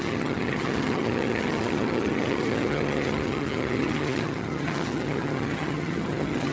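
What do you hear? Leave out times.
Vertical popcorn packing machine with a rotating cup filler running steadily: a continuous mechanical hum and clatter.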